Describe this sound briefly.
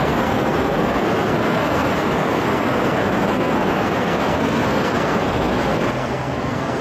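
Whitewater rapids rushing and splashing steadily, heard close to the water.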